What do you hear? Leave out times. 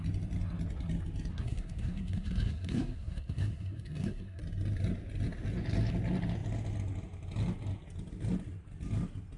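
A car engine running at idle and revved now and then.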